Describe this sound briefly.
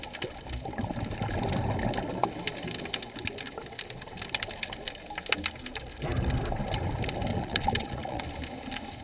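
Underwater sound picked up by a camera in the sea.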